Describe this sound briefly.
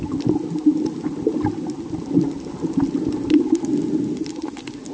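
Underwater ambience heard from a camera beneath the sea surface: a muffled, swelling and fading rumble of moving water, with scattered sharp clicks.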